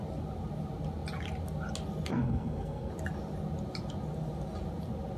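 Hands handling a small alcohol ink bottle and stamp: a few faint clicks, and one sharp click about two seconds in, over a low steady room hum.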